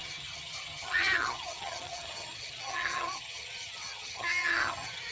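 A kitten meowing: three loud, insistent meows a bit under two seconds apart, each rising and then falling in pitch, with fainter short mews between them.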